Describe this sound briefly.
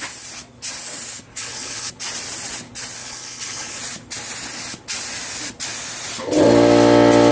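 Spray gun hissing as clear coat is sprayed, broken by short gaps between passes.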